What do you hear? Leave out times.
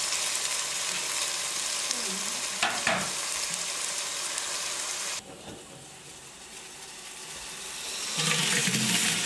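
Onions frying in oil in an aluminium pot.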